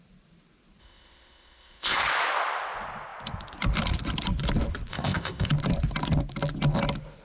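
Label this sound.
rifle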